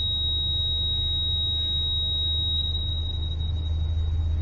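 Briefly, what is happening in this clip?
Film sound-design drone: a steady high-pitched ringing tone over a low rumble that slowly swells.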